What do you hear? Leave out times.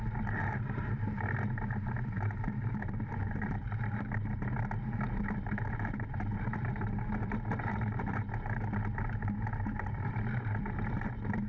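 DN iceboat running fast over ice: the runners on the ice make a loud, steady rumble carried through the wooden hull, with scattered sharp clicks from the ice surface.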